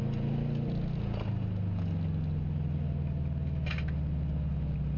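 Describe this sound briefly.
A car engine, heard from inside the car, rising and falling in revs through an autocross course. Tyres squeal in five or six short spells through the corners.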